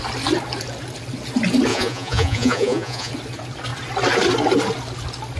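Small waves lapping and trickling against the concrete blocks of a sea breakwater, mixed with soft, irregular handling noises while a small fish is unhooked by hand.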